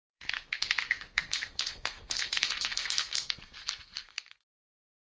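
A rapid, irregular run of sharp clicks and crackles for about four seconds, which then stops.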